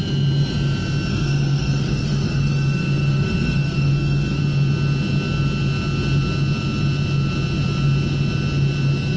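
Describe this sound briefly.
Tu-154M's rear-mounted Soloviev D-30KU-154 turbofans heard from inside the cabin.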